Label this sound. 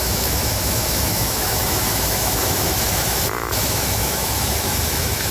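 frog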